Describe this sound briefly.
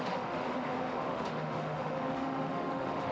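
Škoda 15TrM trolleybus under way, heard from inside the driver's cab.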